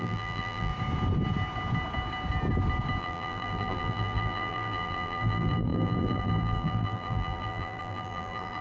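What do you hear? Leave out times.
Level-crossing bell ringing steadily while the barriers are down, as an NS double-deck intercity train fades away along the track. A few low rumbles come and go.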